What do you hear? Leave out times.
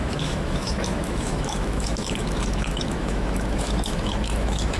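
Close-miked chewing of grilled, browned mochi: soft, sticky mouth sounds with many small clicks and smacks, irregular throughout.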